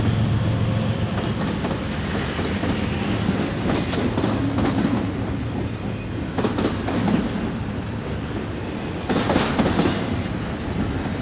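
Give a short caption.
A long freight train of double-stack container cars rolls past close by.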